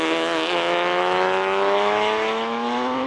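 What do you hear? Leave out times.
BMW M3 F80's twin-turbo straight-six, straight-piped through a Milltek exhaust, revving hard again and again as the car pulls away and accelerates, its pitch sweeping up and down.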